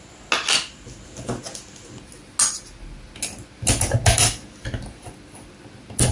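Key being pushed into and turned in a rusty euro-profile lock cylinder: a scattered series of sharp clicks and short scrapes, the loudest a little under four and a half seconds in.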